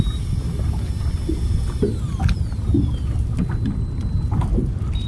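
Baitcasting fishing reel being cranked, its gears and pawl clicking and whirring as the line is wound in, over a steady low rumble of wind and water against the boat. A short high beep sounds near the start and again near the end.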